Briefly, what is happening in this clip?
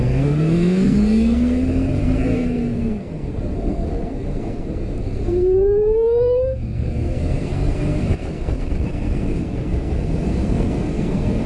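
Motorcycle engine accelerating.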